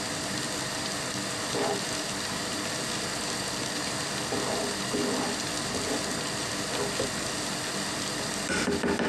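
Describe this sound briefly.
Wooden spoon stirring misua soup in a metal pot over a steady hiss from the simmering soup, with a few soft knocks of the spoon against the pot.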